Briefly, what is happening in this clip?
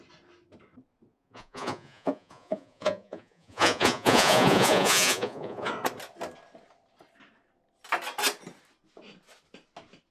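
Sheet copper scraping and clattering against the steel bed of a foot-operated squaring shear as it is handled.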